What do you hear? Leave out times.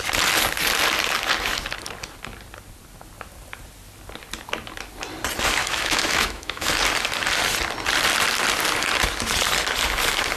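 Crinkling and rustling in loose bursts as a paper shop towel is handled in gloved hands.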